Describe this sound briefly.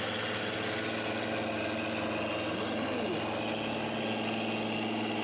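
Massey Ferguson farm tractor's diesel engine running steadily at a constant pitch under load while pulling a weight sled over the dirt track.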